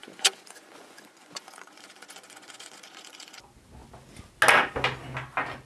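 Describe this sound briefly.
Metal clicks and scraping from handling the sliding contact on an old tubular wirewound power resistor as it is loosened, shifted along the winding and tightened.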